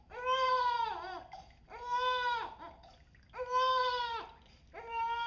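Newborn baby crying in a string of wails, four in all, each about a second long with short breaks for breath, distressed at being washed in his first bath.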